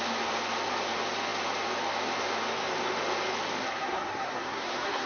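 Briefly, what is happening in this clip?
Steady hiss of water jets spraying under about 8 bar pressure from several holes drilled in a test pipe, with a low hum underneath. The leaks are still open while leak-repair chemical is pumped through the line.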